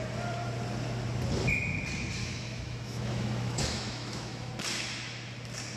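Inline hockey play on a plastic rink floor: three sharp knocks of sticks and puck against the floor and boards, the loudest about one and a half seconds in, followed at once by a brief high squeak, all over a steady hum in a large hall.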